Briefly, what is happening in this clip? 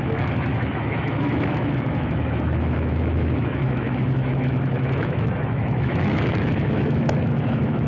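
City bus engine and road noise heard from inside the bus while it drives: a loud, steady low drone, with a few brief knocks or rattles along the way.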